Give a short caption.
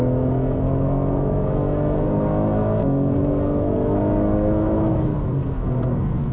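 BMW M4 G82's twin-turbo straight-six, breathing through a full titanium valved cat-back exhaust, pulls steadily under acceleration.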